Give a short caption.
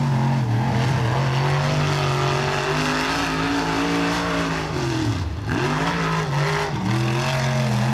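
A Limited Late Model dirt race car's V8 engine running hard around the track. The engine note dips sharply and climbs again as the driver lifts for the turns and gets back on the throttle.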